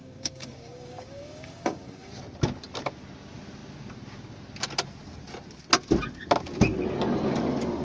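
A motorbike passes close by for about a second and a half near the end, its engine noise swelling and then cutting away. Before that come scattered sharp clicks and knocks.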